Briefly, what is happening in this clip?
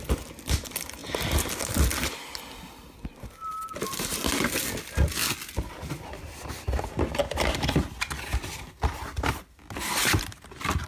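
Plastic wrapping on a cardboard trading-card box being slit and pulled off, crinkling and tearing in irregular bursts, with light taps and knocks as the box is handled.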